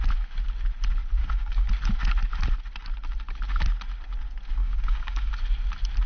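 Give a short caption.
Mountain bike riding downhill over grass and loose stones: tyre noise with frequent sharp rattles and knocks from the bike over the rough ground, under a constant low wind rumble on the microphone.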